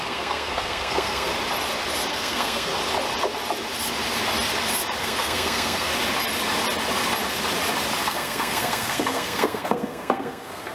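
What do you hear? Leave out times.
Peppercorn A1 Pacific steam locomotive 60163 Tornado approaching and running past, its sound growing steadily louder.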